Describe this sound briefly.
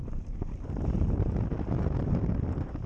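Nukeproof mountain bike rolling fast down a gravel track: knobbly tyres crunching over loose stones.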